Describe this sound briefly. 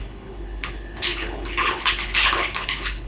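Blue-fronted Amazon parrot chewing, scratching and tearing at a cardboard box with its beak, a run of scratchy rustling and clicks.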